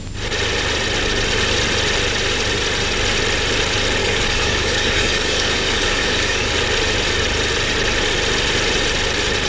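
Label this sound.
knocks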